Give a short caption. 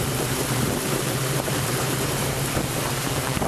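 Large multirotor drone's electric motors and propellers spinning steadily, a loud droning hum with a rushing hiss of prop wash.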